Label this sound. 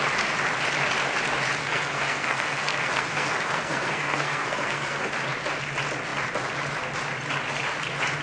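crowd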